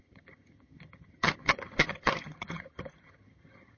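A quick cluster of sharp clicks and knocks close to the microphone, from about one and a half seconds in to three seconds in: a firefighter's gear and equipment being handled and bumped.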